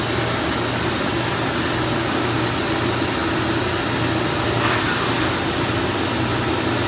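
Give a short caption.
Kitamura MyCenter-3X CNC vertical machining center under power, giving a steady mechanical hum with an even hiss.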